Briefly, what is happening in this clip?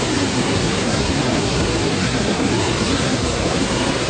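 Snowmelt-fed mountain waterfall pouring steadily onto rocks: a constant, even rush of falling water.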